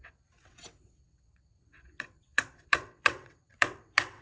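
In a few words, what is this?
wood striking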